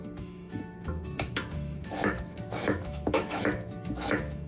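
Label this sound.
knife chopping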